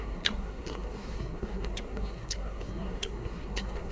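Close-miked chewing of a mouthful of rice and eel soup, with scattered sharp wet mouth clicks.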